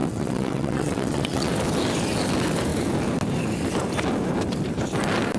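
Motorcycle in motion, a loud steady rush of wind on the microphone mixed with engine and road noise.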